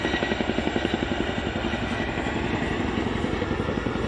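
Boeing Chinook HC6 tandem-rotor helicopter flying past, its twin rotors beating in a rapid, steady thudding.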